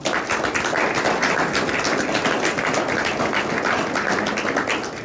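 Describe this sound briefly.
Audience applauding.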